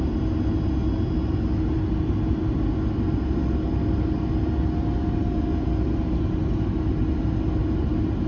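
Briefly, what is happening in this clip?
Boeing 737 MAX 8 cabin noise on final approach, heard from inside the cabin: a steady low rumble of airflow and its CFM LEAP-1B engines, with a constant hum and a fainter higher tone that shifts slightly in pitch.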